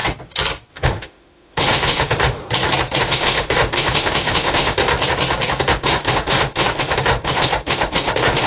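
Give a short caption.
1956 Royal Quiet De Luxe manual portable typewriter being typed on quickly.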